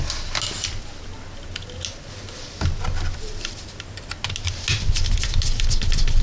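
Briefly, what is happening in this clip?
Small irregular clicks and scrapes of a screwdriver turning the screws of a circuit board's screw terminal block as wires are fastened in, with soft handling bumps of the board and wires.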